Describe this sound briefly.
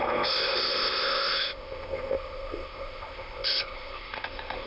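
Underwater ambience with a steady hum, and scuba exhaust bubbles rushing out of a regulator.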